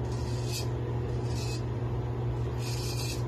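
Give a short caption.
Naked Armor Erec straight razor scraping lathered stubble on the neck.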